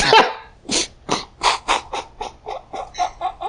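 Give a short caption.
A person's wordless vocal sounds, close to the microphone.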